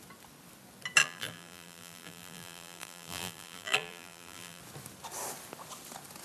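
A few faint metallic clicks, spaced a second or two apart, from a socket wrench being turned on the pump's impeller nut; otherwise near silence.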